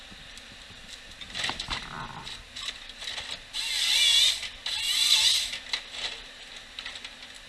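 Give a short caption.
Timberjack 1470D forestry harvester at work.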